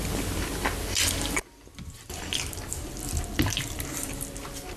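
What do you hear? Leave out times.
Close-miked chewing and wet mouth sounds of a person eating mutton kacchi biryani by hand, with clicks of fingers scooping rice on a metal plate and a few dull thumps.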